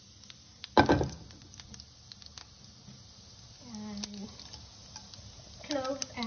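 Cumin seeds sizzling in hot olive oil in a pan, with scattered small pops throughout. There is one loud sudden burst about half a second in.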